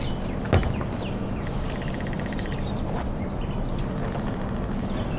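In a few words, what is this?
outdoor ambience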